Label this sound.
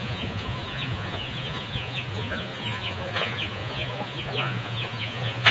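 chicken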